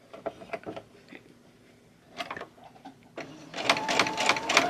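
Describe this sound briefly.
Light clicks of fabric and thread being handled.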